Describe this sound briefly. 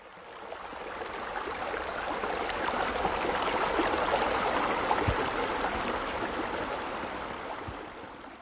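Water pouring from wall spouts and splashing into a swimming pool.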